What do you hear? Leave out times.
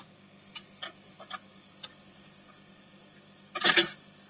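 Irregular small clicks and taps of metal parts and a screwdriver as a laptop's CPU heatsink is unscrewed and lifted off the motherboard.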